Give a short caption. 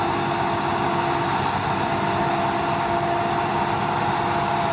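Claas Lexion 670 combine harvester threshing oats and unloading grain through its auger into a chaser bin drawn by a Fendt 724 Vario tractor: steady running of engines and machinery.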